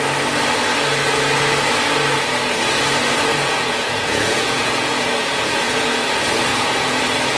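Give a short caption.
Homemade mini bike's small two-stroke engine running steadily at low speed, its idle not yet adjusted and its throttle improvised.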